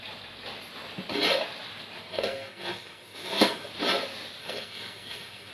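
Steel cooking-pot lid being handled and lifted off the pot: a few short clinks and scrapes of metal on metal, the sharpest a little past the middle.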